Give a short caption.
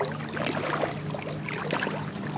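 Low steady drone of a boat engine.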